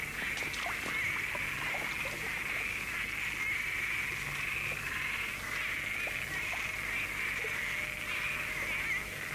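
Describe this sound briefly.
A steady, high chorus of calling animals.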